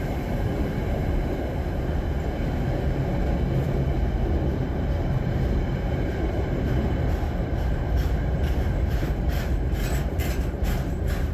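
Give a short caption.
Container wagons of a freight train rolling past.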